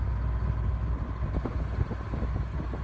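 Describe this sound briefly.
Heavy diesel earthmoving machinery running.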